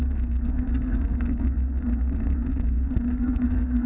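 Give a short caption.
Steady low rumble of a bicycle ride picked up by a camera mounted on the bike, with scattered sharp clicks and rattles. Road traffic runs beneath it.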